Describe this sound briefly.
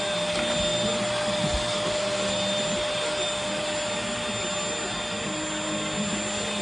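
Bissell corded stick vacuum running steadily, a constant motor whine over a rushing of air, as it is pushed back and forth over a rug.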